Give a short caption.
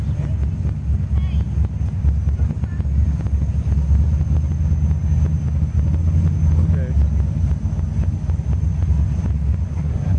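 Engine of a 1967 Oldsmobile convertible running in a steady low rumble as the car cruises slowly.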